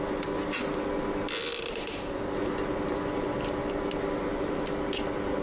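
Hex key turning screws in 3D-printed expanding clamp mounts, giving scattered small metal clicks and ticks as the key seats and turns in the screw heads, with a short scraping rasp about a second in. A steady mechanical hum runs underneath.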